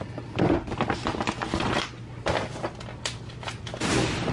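Paper packets rustling and sliding against each other and the cardboard box as they are handled, in a run of short crinkles and taps. The loudest is a knock about two-thirds of a second in, and a longer sliding rustle comes near the end.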